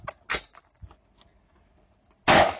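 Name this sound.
rifle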